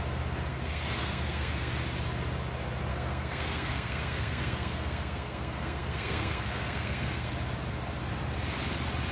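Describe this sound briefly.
Diesel engines of railway track maintenance machines, a ballast regulator and a tamper, running steadily.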